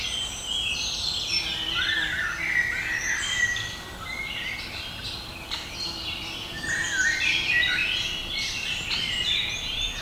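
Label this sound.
songbird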